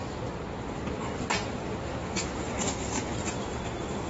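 Rock-climbing shoes and hands scuffing and tapping on a granite boulder as a climber moves: one sharp click about one and a half seconds in, then a few fainter ticks, over near silence.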